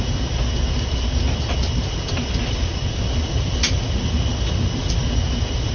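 Steady low machinery rumble with a faint steady high whine over it, and a few light clicks as a fishing rod and reel are handled, the sharpest about four seconds in.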